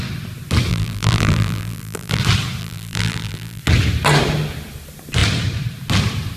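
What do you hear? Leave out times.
A basketball being dribbled on a hardwood gym floor.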